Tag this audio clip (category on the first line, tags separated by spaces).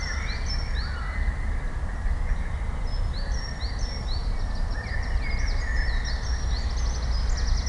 Soundscapes > Nature
alice-holt-forest meadow nature field-recording phenological-recording soundscape natural-soundscape raspberry-pi